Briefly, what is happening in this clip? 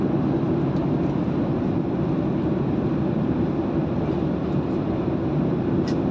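Steady low rumble of a moving vehicle heard from inside the cabin, road and engine noise.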